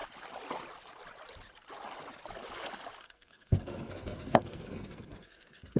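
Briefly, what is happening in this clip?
Kayak paddle strokes in the water, with sloshing and dripping and the light knock of the paddle, in two swells.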